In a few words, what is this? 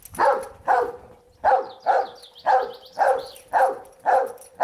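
dog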